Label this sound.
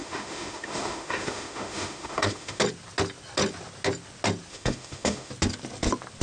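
pickaxe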